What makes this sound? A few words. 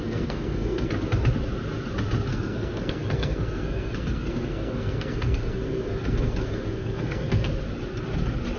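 steam whistle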